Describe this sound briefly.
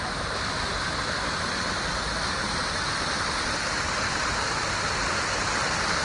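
Water splashing down a small artificial waterfall over a stone wall into a channel.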